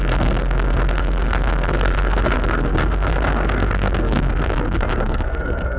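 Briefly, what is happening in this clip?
Quad bike (ATV) engine running steadily at riding speed, with heavy wind rumble on the microphone.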